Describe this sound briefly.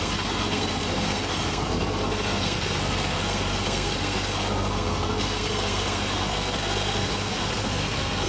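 Farm tractor engine running steadily under load while towing a small crawler tractor across churned dirt.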